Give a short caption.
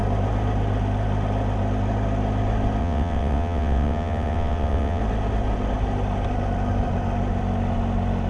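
Triumph adventure motorcycle's engine running steadily at low revs while the bike rolls slowly over a cobblestone road, heard close up from the bike itself.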